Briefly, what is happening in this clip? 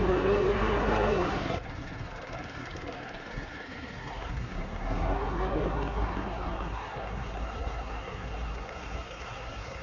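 Fiat 640 tractor's four-cylinder diesel engine running under load, pulling a Raja plough through the soil.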